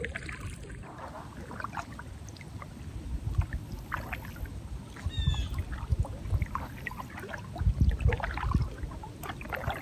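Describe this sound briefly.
Paddle strokes of an inflatable kayak: water splashing and dripping off the paddle blades.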